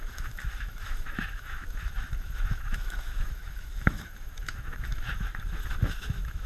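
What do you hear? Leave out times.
Footsteps crunching and shuffling through dry fallen leaves and twigs, with the body-worn action camera rubbing and bumping against clothing and gear as it is carried. The knocks come at irregular intervals over a low rumble, with a faint steady high drone behind.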